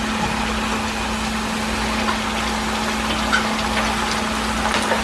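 A steady low hum under an even hiss of frying. Near the end come a few sharp metal clinks of a metal colander knocking against the rim of a stainless steel pan as shredded cabbage is tipped in.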